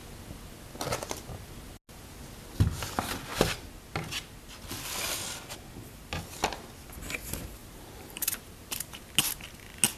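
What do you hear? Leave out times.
Hand trigger spray bottle misting soil in a seed tray.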